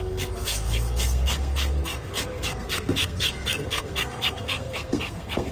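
A dog panting quickly and steadily, about four to five breaths a second, with a few sharp knocks now and then and a low rumble in the first two seconds.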